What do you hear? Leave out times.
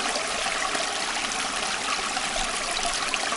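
Small stream flowing steadily: a continuous, even rush of running water.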